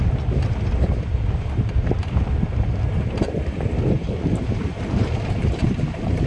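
Vehicle driving along a rough dirt forest track, a steady low rumble with scattered small knocks and rattles, and wind buffeting the microphone.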